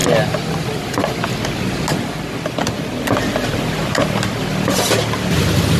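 Spoon stirring pandan martabak batter in a plastic ladle-bowl, clicking sharply against it about once a second, over a steady low hum.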